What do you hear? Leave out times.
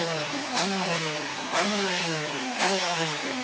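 85cc two-stroke race motorcycle engine revved on its stand.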